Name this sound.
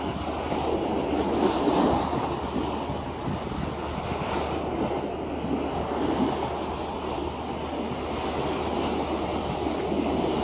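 waves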